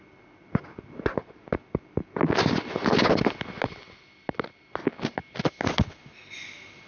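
A run of sharp clicks and taps with a rustling stretch in the middle, from a phone being handled close to the microphone while its volume buttons are pressed.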